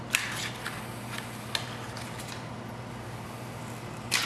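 Protective paper backing being peeled and worked off a plastic splash guard sheet by hand. A sharp crackle comes about a third of a second in, then a few small ticks, and a longer tearing rasp near the end.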